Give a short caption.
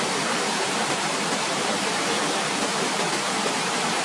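Waterfall: a steady, even rush of falling water with no breaks or changes.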